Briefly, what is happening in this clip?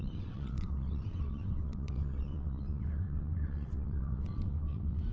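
Ducks calling in short, scattered calls over a steady low rumble.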